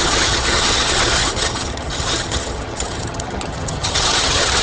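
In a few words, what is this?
stretch wrap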